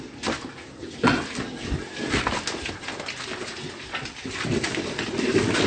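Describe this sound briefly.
A group of weaned piglets eating feed off a concrete floor: many small, irregular chewing crunches and snuffles. They are eating heartily.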